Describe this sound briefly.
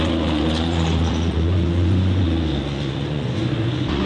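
Heavy Tatra off-road trucks' diesel engines running hard under load, their pitch stepping up and down as they power through mud and over rough dirt track.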